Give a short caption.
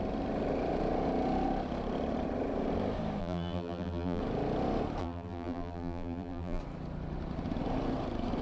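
Bajaj Pulsar RS200 single-cylinder motorcycle engine pulling up a steep hill road at low speed.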